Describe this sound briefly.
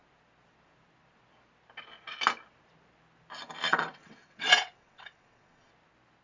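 Steel bolts clinking against each other and against a metal engine side cover as they are picked up and set into its bolt holes, in several short clusters of clinks.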